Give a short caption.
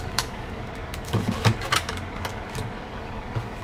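Handling a diecast Vermeer Terrain Leveler scale model: scattered small clicks and knocks.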